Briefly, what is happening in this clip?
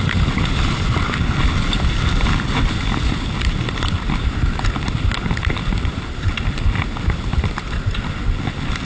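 Skis sliding and scraping over packed snow on a downhill run, with wind rumbling on the microphone; the swish swells and fades with the turns.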